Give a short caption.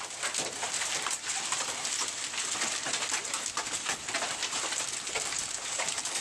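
Rain and small hail pelting the ground, lawn and roofs.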